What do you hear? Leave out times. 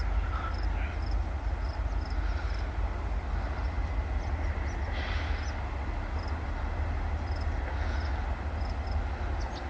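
Low, steady rumble of a diesel freight locomotive approaching slowly at a distance.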